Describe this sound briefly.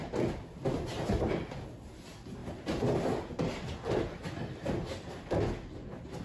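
Irregular thuds and slaps of two people doing burpees on padded folding gym mats: hands and feet hitting the mats as they drop, kick back and land from jumps.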